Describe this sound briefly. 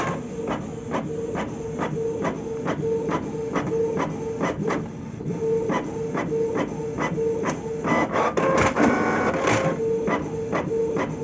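Inkjet printer printing.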